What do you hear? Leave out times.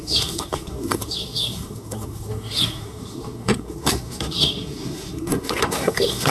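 Birds chirping over and over above a steady low hum.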